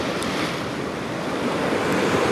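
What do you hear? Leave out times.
Ocean surf washing against a rock ledge, a steady rushing hiss with wind on the microphone.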